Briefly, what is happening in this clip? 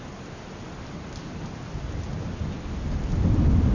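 Thunderstorm: steady rain with rolling thunder.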